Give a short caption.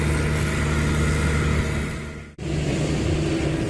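Heavy diesel engines of beet-harvesting machinery running steadily.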